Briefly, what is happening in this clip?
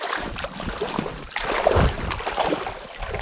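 Splashing, sloshing water in a shallow river as boats are waded and hauled through it, with an uneven wind rumble on the microphone.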